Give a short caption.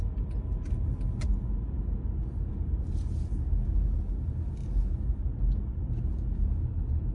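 Car driving on a road: steady low rumble of engine and tyres, with short swishes of hiss now and then.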